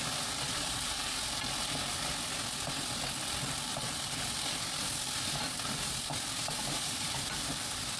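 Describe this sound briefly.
Sliced onions and chilies sizzling in a hot frying pan as they are stir-fried with two wooden spatulas. A steady hiss runs under irregular light scrapes and taps of wood on the pan.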